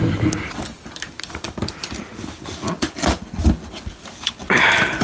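Cardboard shipping box being opened by hand: scattered clicks and scrapes of cardboard and packing tape, with a sharp knock about three seconds in and a short rasp near the end.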